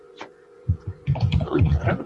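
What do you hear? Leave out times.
Computer mouse clicks and keyboard keystrokes in short clusters separated by pauses, over a faint steady hum.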